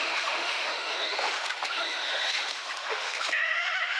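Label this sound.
creek water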